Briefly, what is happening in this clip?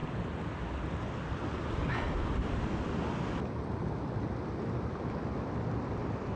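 Creek water running over rocks in shallow riffles: a steady rushing hiss.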